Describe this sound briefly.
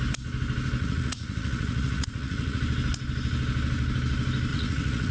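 An engine running steadily with a low, pulsing drone.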